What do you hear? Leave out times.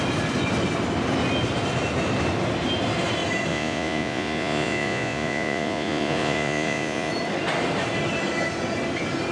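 Double-stack intermodal container cars rolling past close by: steady wheel-on-rail noise with high squealing tones from the wheels.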